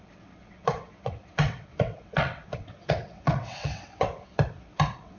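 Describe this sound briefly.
Small metal scoop clinking and scraping against a stainless steel dog bowl as dry dehydrated food mix is scooped and stirred in it. A few faint ticks.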